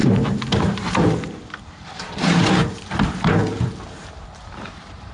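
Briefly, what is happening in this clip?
A plastic bucket of leafy compost material knocked and scraped against a wheelbarrow.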